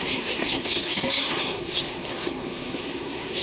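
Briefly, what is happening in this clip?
Fillet knife cutting a bonito on a plastic cutting board.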